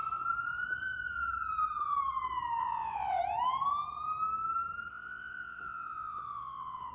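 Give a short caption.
Ambulance siren on a slow wail.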